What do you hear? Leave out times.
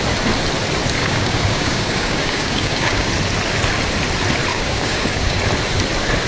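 Small mountain stream flowing, a steady rush of water.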